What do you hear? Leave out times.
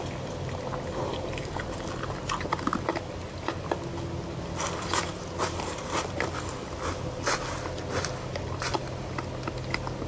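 White-tailed deer stepping through dry fallen leaves: scattered, irregular crunches and rustles.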